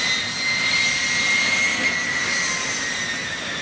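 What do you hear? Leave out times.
A-10 Thunderbolt II's twin TF34 turbofan engines, with their high-pitched whine, as the jet rolls past on the runway.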